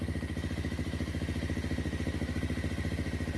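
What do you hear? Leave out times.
Honda CRF250L's single-cylinder four-stroke engine running steadily in gear with the rear wheel off the ground. It keeps running with the side stand down because the side-stand and clutch safety switches have been bypassed.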